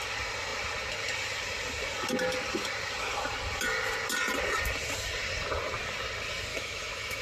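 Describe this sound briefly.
Aluminium cooking pot clinking a few times as a whole chicken is turned in its simmering broth over a wood fire, over a steady hiss.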